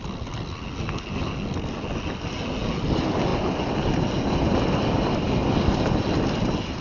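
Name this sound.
wind noise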